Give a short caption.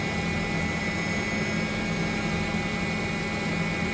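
Helicopter running steadily.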